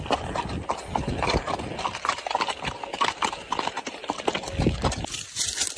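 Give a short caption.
Hooves of two horses, a ridden grey and a led black horse, striking a packed dirt trail in an uneven clip-clop.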